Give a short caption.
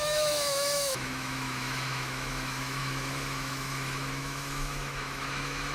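Yamaha Superjet stand-up jet ski's two-stroke engine running at steady throttle with water spray hissing, its pitch creeping slightly higher.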